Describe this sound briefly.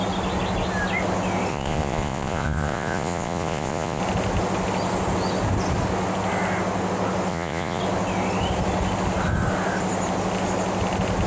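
Outdoor nature ambience with bird calls over a steady hiss and low hum.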